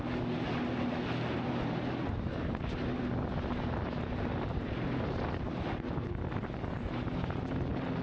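Jet ski engine running steadily at speed, with wind buffeting the microphone and the rush of spray from the hull. The engine note holds steady throughout.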